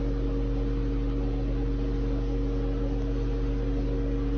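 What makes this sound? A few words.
hum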